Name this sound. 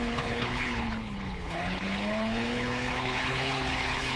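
4x4 engine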